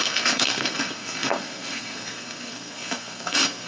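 A few short rustles and taps from hands handling crafting supplies while picking up twine. The louder ones come in the first second, with another about three and a half seconds in.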